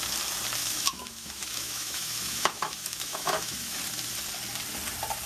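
Chopped cabbage sizzling as it fries in bacon grease and oil in a skillet, a steady hiss with a few light clicks and knocks.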